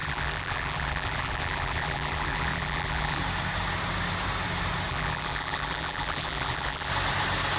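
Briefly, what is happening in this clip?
Fire truck's diesel engine idling, a steady low drone.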